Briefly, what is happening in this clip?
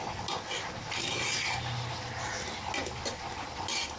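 A perforated metal ladle stirring cooked rice in an aluminium pressure cooker, scraping and clinking irregularly against the pot's sides and bottom.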